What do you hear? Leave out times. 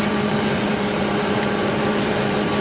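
Steady hum of an idling police patrol car, a constant low drone under an even wash of noise.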